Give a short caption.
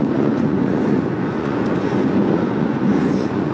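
Steady rush of wind over the microphone, mixed with the rolling noise of a road bicycle's tyres on asphalt at about 40 km/h.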